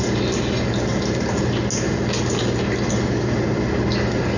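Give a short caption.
A person chewing food.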